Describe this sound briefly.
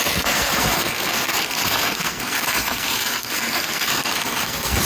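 Akita puppy rooting through a cardboard box full of crumpled packing paper: irregular paper rustling and crinkling with cardboard scraping and bumps, and one heavier knock late on.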